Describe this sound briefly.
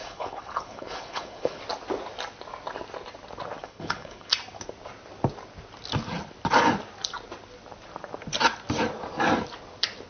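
Close-miked chewing and lip smacking of a person eating chicken adobo and rice by hand, with many short, irregular wet clicks.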